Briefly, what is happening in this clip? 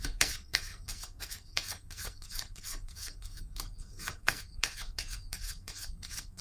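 A deck of oracle cards being shuffled by hand.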